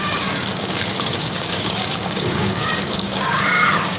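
Chicken curry simmering in an aluminium pot, a steady soft bubbling hiss. A few faint distant voice-like calls come near the end.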